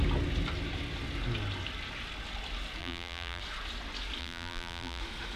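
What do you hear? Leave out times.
Tap water running faintly into a bathroom sink while hands are washed.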